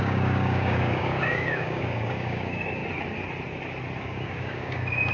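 A motor engine running steadily, louder early on, easing off, then building again near the end, over a steady high hiss. A high, steady whistling tone starts near the end.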